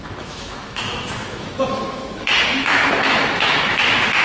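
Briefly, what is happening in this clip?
Celluloid-type table tennis ball clicking sharply on the table and rubber bats, a series of short ticks.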